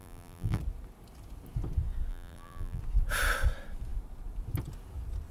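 Low rumble inside a car's cabin, with a few soft knocks and a brief rush of noise about three seconds in.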